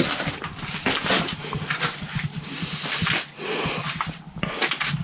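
A squirrel making noise in the abandoned house: a run of short, irregular scratchy bursts and clicks.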